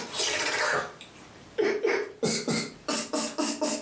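Mouth beatboxing imitating a drum kit. It opens with a drawn-out hissing, crash-like sound for about a second, and after a short pause a quick run of punchy drum hits follows, about four a second.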